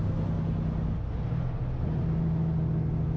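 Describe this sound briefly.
Caterpillar C15 twin-turbo diesel engine of a semi truck pulling a heavy load at road speed, heard from inside the cab as a steady low drone. Its pitch shifts briefly a few times.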